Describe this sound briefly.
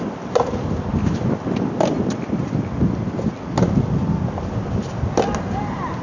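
Soft tennis rally.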